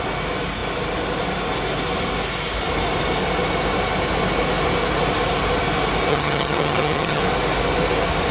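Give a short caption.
Gas preheating burner on a rotary-drum carbonization furnace running.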